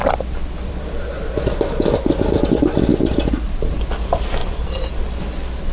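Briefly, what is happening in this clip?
Close-miked eating sounds of a person finishing a bowl of rice cake soup: chewing and swallowing.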